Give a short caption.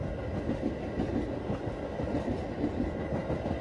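Metra commuter train's stainless-steel bilevel passenger coaches rolling past close by.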